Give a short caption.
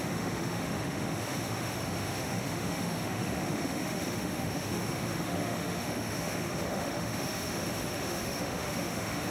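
Sikorsky S-64 Skycrane heavy-lift helicopter hovering low overhead during a crane lift: a loud, steady rotor and turbine din with a thin high whine running through it.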